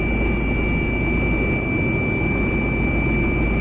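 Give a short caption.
Airliner cabin sound while taxiing: the jet engines running steadily as an even hum with a constant high-pitched whine over it.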